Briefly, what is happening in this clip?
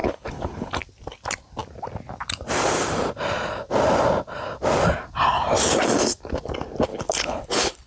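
Close-miked chewing of a mouthful of spicy stir-fried chicken dakgalbi with udon noodles and melted cheese: a dense run of short mouth clicks.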